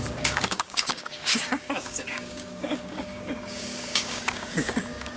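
Camera handling noise: a quick run of clicks and knocks about half a second in as the camera is knocked out of position, then rubbing and scraping on the microphone while the train's low rumble fades back in near the end.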